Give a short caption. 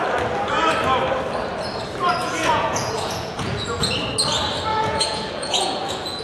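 Basketball game sounds in a large echoing gym: a basketball bouncing on the hardwood floor with players' and spectators' voices calling out throughout.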